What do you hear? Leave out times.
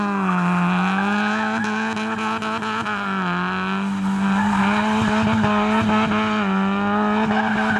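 Small rally hatchbacks' engines revving hard up and down through a tight tarmac course, pitch climbing and dropping with each acceleration and lift, tyres squealing in the turns.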